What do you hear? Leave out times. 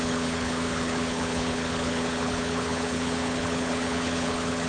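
V-6 aircraft-conversion engine running at full power and turning a propeller: a loud, steady drone.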